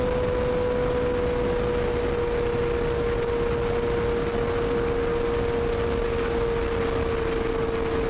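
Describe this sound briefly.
Kawasaki ZX-10R inline-four engine at highway cruising speed, its note steady over heavy wind rush.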